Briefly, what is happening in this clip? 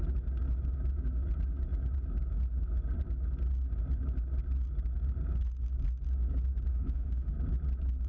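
Loud, steady low rumble of wind and road vibration picked up by a GoPro mounted on the handlebars of a moving road bicycle.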